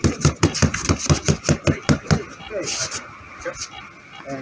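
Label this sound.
punch pad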